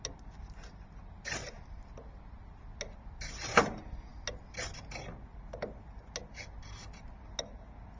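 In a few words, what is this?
ferro rod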